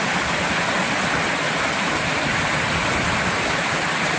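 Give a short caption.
Creek water rushing over rock ledges in small cascades, a steady, unbroken rush.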